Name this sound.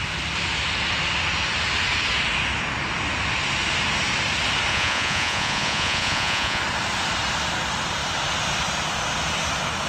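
jet engine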